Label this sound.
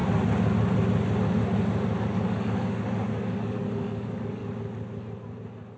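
boat engine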